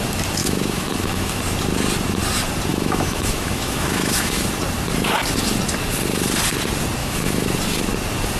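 Domestic cat purring close up, a low rumble swelling and fading with each breath. A single short sharp click about five seconds in is the loudest sound.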